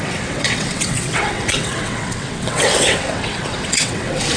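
Fingers mixing rice and mung dal in a steel plate: soft wet squishing, with a louder squelch about three seconds in and a sharp click about a second later.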